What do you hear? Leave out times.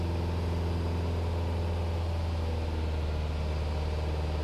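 Cessna 172M's four-cylinder Lycoming O-320 engine and propeller heard from inside the cabin in flight.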